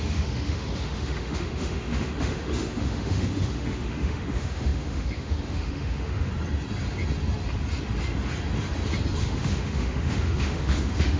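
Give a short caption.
Freight train cars rolling past with a steady low rumble, their steel wheels clicking over the rail joints.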